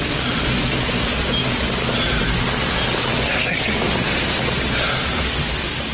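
Steady rushing noise with a low hum underneath, a brief sharper sound a little past three seconds in, fading away near the end.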